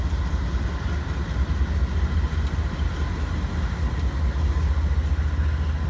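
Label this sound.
diesel locomotive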